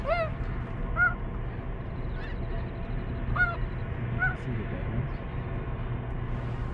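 Snow geese calling: single high, nasal honks spaced about a second apart, over a steady low rumble.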